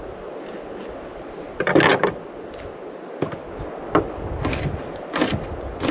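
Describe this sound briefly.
Chef's knife chopping vegetables on a wooden cutting board.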